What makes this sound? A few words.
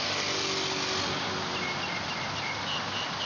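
traffic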